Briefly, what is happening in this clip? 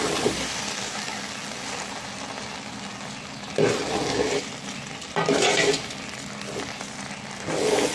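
Rice and beef sizzling in oil in a metal pot while a metal spatula stirs and scrapes through them.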